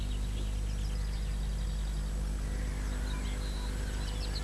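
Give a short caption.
Crows cawing now and then, with smaller birds chirping at times, over a steady low hum.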